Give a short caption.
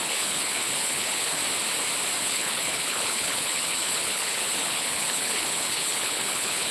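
Water falling over a rain-swollen river cascade, a steady, unbroken rush.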